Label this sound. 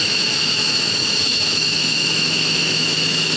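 jet engine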